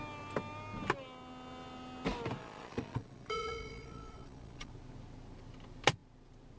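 Mercedes-Benz SLC200's electric folding hardtop and windows finishing their cycle: a steady motor whine that changes pitch about half a second in and dies away, then a few clunks as the roof settles and locks, and a short tone. A single sharp click follows as the console flap over the roof switch is shut.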